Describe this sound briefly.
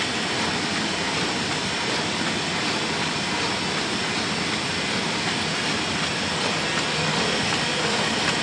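Roland Rekord four-colour sheet-fed offset press running, a steady, unbroken mechanical noise.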